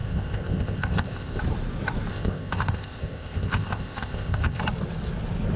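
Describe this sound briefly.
Wind buffeting the microphone of a camera riding along on a bicycle: a steady, loud low rumble.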